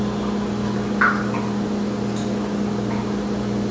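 Steady low electrical hum, with one faint short sound about a second in.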